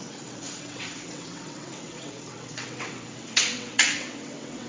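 Steady hiss and low hum of room noise, broken by a few short knocks, the two loudest close together about two-thirds of the way through.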